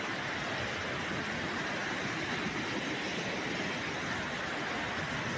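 Flash-flood torrent of muddy water rushing down a steep, narrow street, a loud steady rush of churning water.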